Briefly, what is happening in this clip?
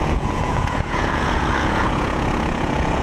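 Racing kart engine at full race pace, heard from on board, its pitch climbing and dropping again and again as it accelerates out of the corners and eases for the next.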